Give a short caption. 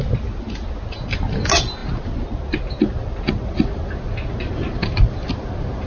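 Fillet knife cutting a fillet off a whole mahi-mahi on a plastic cleaning table: scattered clicks and scrapes as the blade runs through the skin and along the bones.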